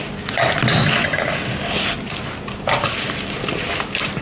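Steel potato masher pressing boiled taro in a plastic bowl, with soft squashing and a handful of sharp clinks, the loudest about a second in.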